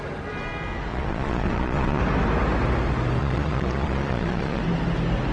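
Street traffic: a motor vehicle passing close, its engine hum and road noise growing louder from about a second in. There is a short high-pitched tone near the start.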